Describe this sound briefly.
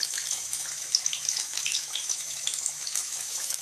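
A spoon stirs and clinks against a glass bowl of vegetables in cream.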